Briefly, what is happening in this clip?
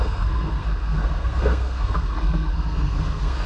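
Wind rumbling steadily on the microphone aboard a sailboat under way, with water rushing along the hull.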